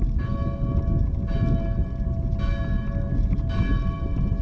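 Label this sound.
church bell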